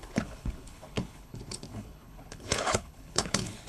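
Hands opening a trading-card box: scattered clicks of handled cardboard and short rustles of plastic wrapping, the busiest rustling a little under three seconds in.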